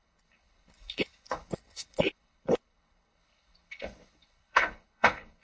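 Tarot cards being handled and laid on a tabletop: a soft sliding hiss about a second in with a sharp tap, then a few sharper taps and clicks of cards near the end.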